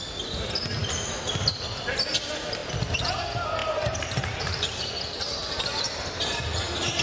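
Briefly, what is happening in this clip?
Live game sound of a basketball being dribbled on a hardwood court, with indistinct shouts from players and onlookers echoing around a large hall.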